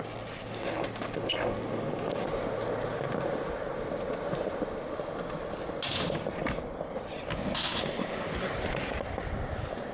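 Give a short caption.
Skateboard wheels rolling over concrete.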